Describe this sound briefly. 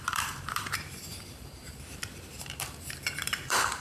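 Small plastic beads, sequins and foam pieces being dropped and sprinkled into a glass dish of slime: scattered light clicks and pattering.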